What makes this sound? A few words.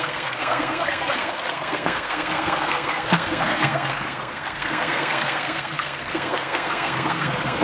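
mixing tank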